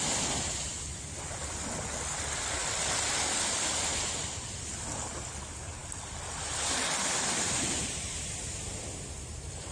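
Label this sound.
waves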